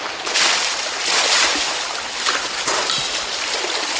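Buckets of stream water splashing and pouring over an elephant lying in a shallow stream, in several surges over a steady background of moving water.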